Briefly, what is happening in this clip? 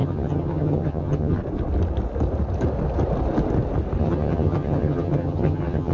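LEGO train running on plastic LEGO track, heard from a camera riding on the train: a loud, steady rumble and rattle of plastic wheels over the rails and track joints, with a constant patter of small clicks.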